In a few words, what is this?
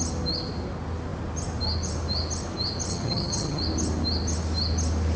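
bird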